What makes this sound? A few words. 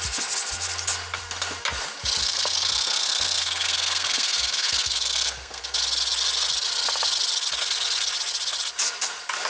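hand sanding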